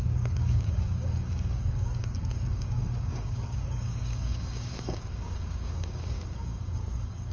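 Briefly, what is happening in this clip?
Meat sizzling and charcoal crackling on a grill grate.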